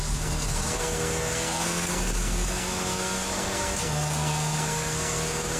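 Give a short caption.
Volkswagen Scirocco GT 24 race car engine heard from the cockpit under hard acceleration.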